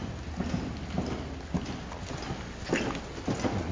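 Hoofbeats of a ridden horse on soft sand arena footing: dull thuds in a steady rhythm, about two a second, the loudest a little before the end.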